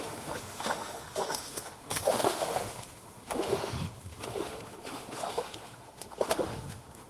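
Hooked pike thrashing and splashing at the water's surface as it is played on the rod: a run of irregular splashes, the loudest about two seconds in and again about six seconds in.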